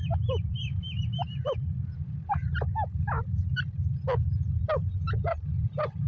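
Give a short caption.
Francolin (teetar) calls.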